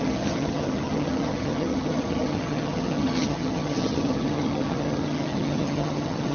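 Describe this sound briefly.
A steady machine hum: several steady tones under a light hiss. Over it come a few faint brushes of a hand on sketchbook paper.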